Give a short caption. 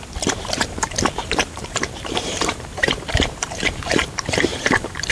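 Rottweiler puppy lapping water with its tongue.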